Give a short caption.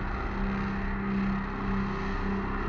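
Dark ambient drone soundtrack.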